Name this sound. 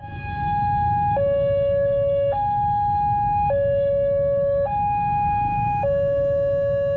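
crossing alarm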